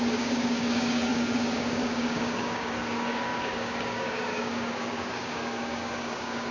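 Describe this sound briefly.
Gas-turbine engines of an M1 Abrams tank and an LCAC hovercraft running: a steady whine holding one pitch.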